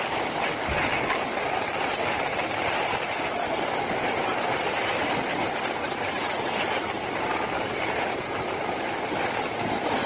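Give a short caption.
Rough sea surf breaking and churning against rocks: a steady rush of water noise, with a few faint clicks.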